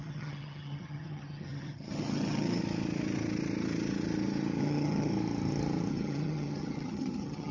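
A motor vehicle's engine running, much louder from about two seconds in and then slowly easing off.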